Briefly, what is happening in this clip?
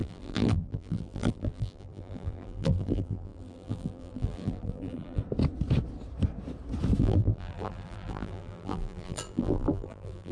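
Gear being moved around in the open boot of a Ford Fiesta Mk7 hatchback: a stiff ribbed plastic boot tray and the rear seat are handled, giving many irregular knocks, thunks and scrapes.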